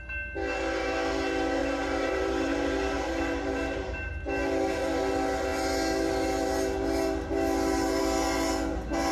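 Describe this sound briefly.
BNSF freight locomotive's air horn sounding for the grade crossing as the train approaches.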